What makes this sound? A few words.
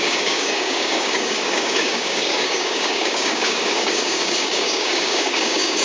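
freight train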